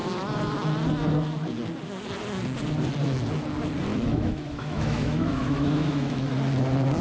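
A swarm of honeybees buzzing close around the microphone, several overlapping pitches wavering up and down, stirred up by the smoke of a leaf torch.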